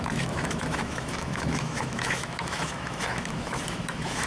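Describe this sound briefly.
Storm wind rushing over the microphone, with many irregular sharp clicks and taps throughout.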